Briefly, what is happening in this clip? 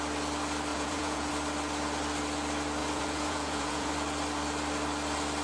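Steady, unchanging drone of workshop machinery running, with a constant low hum and no cutting or knocking sounds.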